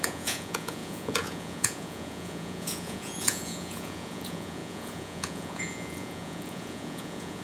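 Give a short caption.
A person eating noodles.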